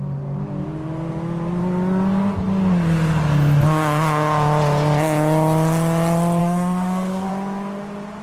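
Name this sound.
race car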